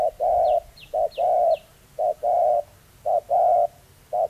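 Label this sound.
dove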